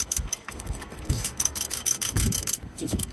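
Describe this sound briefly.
Socket ratchet clicking in a fast run as it turns the nut on a bolt-and-spacer puller, drawing a cast-iron valve guide up out of the engine block.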